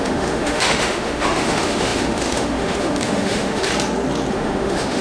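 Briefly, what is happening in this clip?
Plastic zip-top bag crinkling and rustling as it is squeezed and rolled to press the air out.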